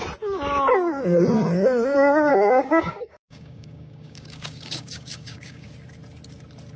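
A pit bull-type dog making long, wavering howling whines, as if talking back, for about three seconds. Then, much quieter, a steady low hum with a few short crunches.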